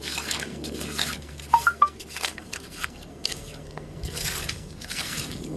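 Long tongs sloshing and scraping through shallow water and mud on a tidal flat, with splashing and dripping water. A few short, sharp clicks come about one and a half seconds in and are the loudest sounds.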